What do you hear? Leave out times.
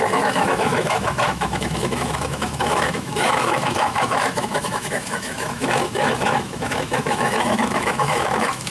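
White craft glue squeezed from a plastic squeeze bottle onto chipboard.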